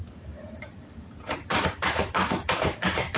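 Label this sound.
playing cards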